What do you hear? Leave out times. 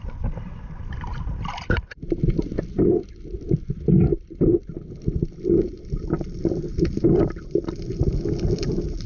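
Sea water sloshing and gurgling, with many scattered knocks and clicks.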